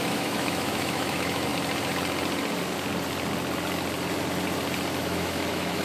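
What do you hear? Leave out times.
Vintage Massey-Harris 21 self-propelled combine harvester with its Chrysler engine running steadily under load while cutting wheat, together with a tractor engine running alongside as grain is unloaded on the move.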